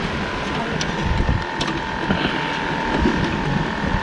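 Wind buffeting the microphone, with a faint steady hum and a few light clicks and knocks from a plastic bait bucket and its lid being handled.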